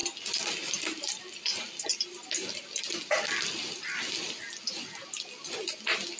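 Fish roe fritters sizzling and crackling in hot mustard oil, with irregular sharp pops, while a metal spatula scrapes the wok and turns them over.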